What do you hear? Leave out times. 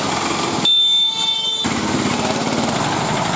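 Small engines of three-wheeled auto-rickshaws running as they drive through flood water, with the wheels splashing and churning the water.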